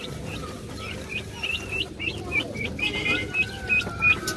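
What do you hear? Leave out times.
Young turkey poults peeping, many short high chirps over and over, while they dust-bathe and feed.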